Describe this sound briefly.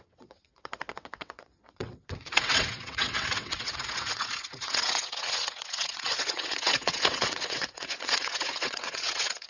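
Foil and plastic candy wrappers crinkling and crackling as they are unwrapped and handled by hand.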